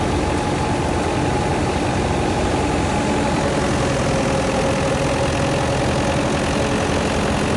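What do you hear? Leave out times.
New Holland 640 tractor's diesel engine running steadily under load, driving a grain thresher through its PTO shaft, with the thresher's machinery running along with it.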